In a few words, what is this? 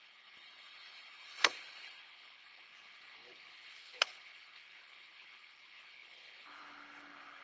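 golf club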